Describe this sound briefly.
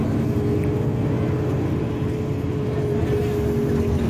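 Inside an Irisbus Citelis city bus under way.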